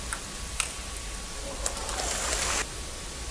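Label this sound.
table tennis ball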